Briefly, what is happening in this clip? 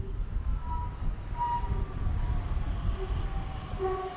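A train horn gives one short, high blast. After a brief gap a train runs past, its wheels rumbling on the rails with several whining tones over the rumble, some slowly falling in pitch.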